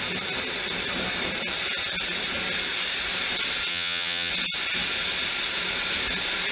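Hybrid rocket engine burning paraffin wax fuel with nitrous oxide oxidizer, firing on a static test stand: a steady, loud hissing roar that starts suddenly at ignition, with a momentary break about four seconds in.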